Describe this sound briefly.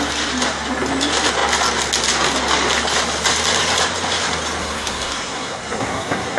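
Hydraulic excavator demolishing a building: its diesel engine runs steadily underneath while masonry and debris crash and clatter down in many sharp knocks.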